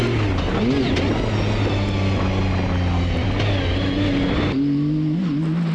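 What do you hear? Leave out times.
Yamaha YXZ1000R side-by-side's three-cylinder engine running hard while driven, its note stepping up and down in pitch with the throttle and gears.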